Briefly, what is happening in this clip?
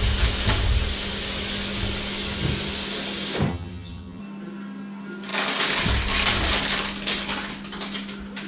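Water running from a kitchen tap into the sink.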